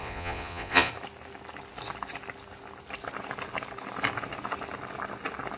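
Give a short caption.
Pot of sinigang soup boiling on the stove, with a steady patter of small crackling bubble pops.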